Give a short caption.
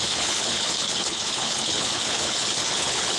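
Steady rain falling on garden foliage, pots and wet paving: an even, dense hiss of drops.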